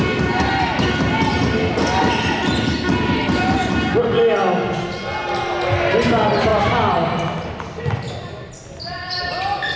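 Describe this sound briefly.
A basketball bouncing on a wooden sports-hall court, with players and spectators shouting.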